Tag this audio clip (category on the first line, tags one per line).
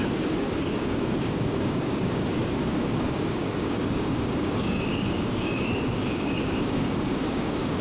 Soundscapes > Nature
phenological-recording
Dendrophone
nature
modified-soundscape
soundscape
field-recording
data-to-sound
raspberry-pi
weather-data
alice-holt-forest
artistic-intervention
natural-soundscape
sound-installation